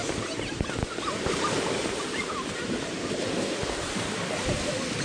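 Baltic Sea surf washing onto a sandy beach, a steady rush, with wind on the microphone. Two sharp knocks about a second in.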